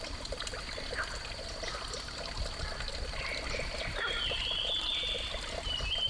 三角崙, 魚池鄉五城村, Nantou County - Next to water
Frogs chirping, Bird sounds, Small water
Puli Township, 華龍巷164號, 20 April 2016, 06:17